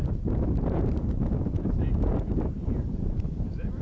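Wind buffeting the microphone: an uneven low rumble with scattered light clicks.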